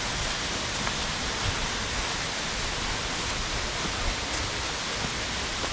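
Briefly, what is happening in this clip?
Feather Hawk Falls, a waterfall, roaring steadily up close: an even, unbroken rush of falling water.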